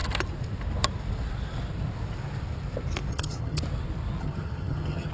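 Sharp metallic clicks and knocks from handling a sailboat winch's parts and tools: a quick cluster at the start, one about a second in, and several around three to four seconds in, over a steady low rumble of wind on the microphone.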